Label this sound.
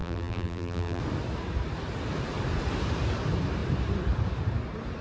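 sea waves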